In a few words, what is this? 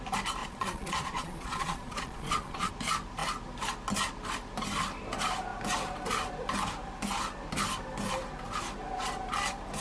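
stirring in pan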